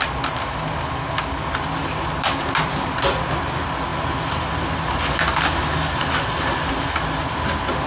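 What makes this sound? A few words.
pen case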